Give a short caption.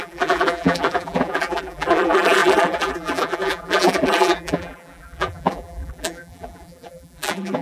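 Metal clinking and clicking of a linked belt of .50 caliber cartridges being handled and laid into the open feed tray of an M2 machine gun.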